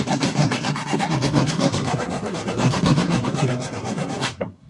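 Rapid, even back-and-forth rubbing strokes, about eight a second, from a small metal sewing-machine part being smoothed by hand with an abrasive. The part is the one suspected of snagging the thread. The strokes stop abruptly about four and a half seconds in.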